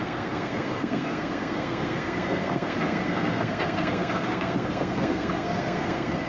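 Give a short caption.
Vintage railway passenger coaches rolling past at close range: a steady rumble of wheels on rail with scattered clicks and knocks as the wheels pass over the rail joints.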